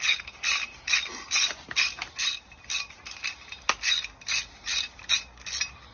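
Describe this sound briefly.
Hand socket ratchet working an 11 mm bolt loose on a carpet kicker head.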